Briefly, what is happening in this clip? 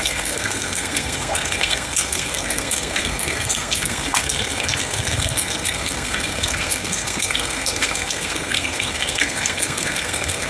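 Steady rain: a continuous hiss of falling water with many sharp drop splashes and patters scattered all through it.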